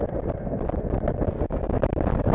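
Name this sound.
electric motorcycle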